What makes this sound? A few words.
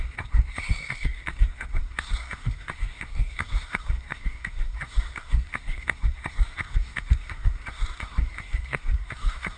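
footsteps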